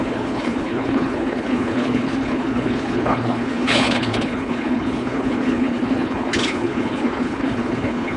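Window air conditioner running with a steady low hum. Two brief noisy rustles cut in over it, about three and a half and six and a half seconds in.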